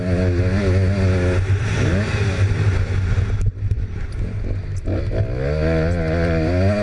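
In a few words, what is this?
motocross bike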